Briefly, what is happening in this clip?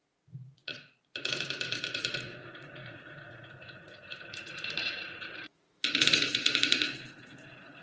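Small balls rolling and clattering down a wooden marble-run track with a wavy carved groove, a rapid run of clicks as they knock against the wood and each other.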